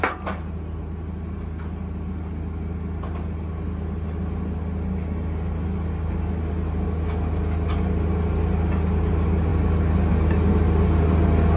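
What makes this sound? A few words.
welding arc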